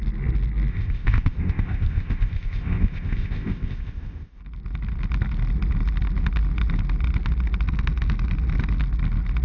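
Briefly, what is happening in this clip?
Wind buffeting a bicycle-mounted action camera's microphone while riding at speed, a steady low rumbling rush with tyre noise from the road beneath.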